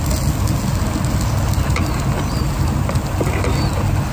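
Pancake batter frying on a hot wood-fired muurinpohja griddle pan, a steady faint sizzling hiss with a couple of light clicks in the middle.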